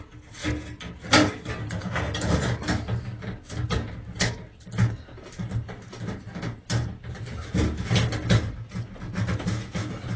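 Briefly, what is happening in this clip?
Scattered small clicks, taps and rubbing as plastic lamp holders and their wires are handled and pushed into the sheet-metal channel of a fluorescent light fixture, over a faint steady low hum.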